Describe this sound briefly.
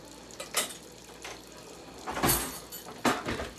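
Kitchen tap running into a sink while dishes are rinsed, with a few knocks and clatters of the items being handled.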